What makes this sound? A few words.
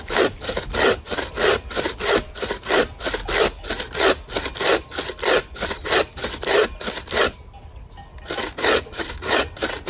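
hand saw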